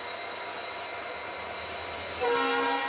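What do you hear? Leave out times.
Diesel locomotive running steadily at a standstill.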